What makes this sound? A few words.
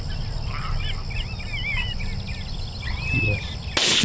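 rifle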